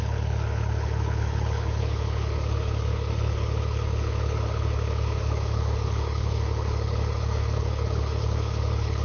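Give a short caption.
Ditch Witch 410SX cable plow's engine running steadily at idle.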